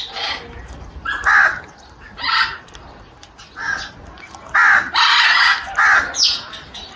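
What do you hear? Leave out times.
Indian ringneck parakeets calling.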